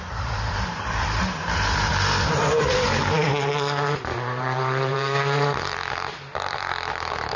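Rally car engine at full throttle, pitch climbing as it accelerates and briefly dropping at gear changes, about four seconds in and again near six and a half.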